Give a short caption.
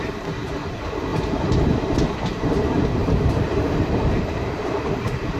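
Garib Rath Express coach running along the track, heard at its open door: a steady rumble of wheels on rail with scattered clicks over rail joints.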